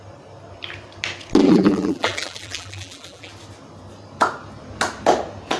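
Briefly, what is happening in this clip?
Short hissing spritzes from a small spray bottle of hand sanitizer and hands rubbing together.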